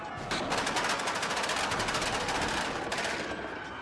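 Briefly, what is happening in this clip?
Gunfire in a staged shootout.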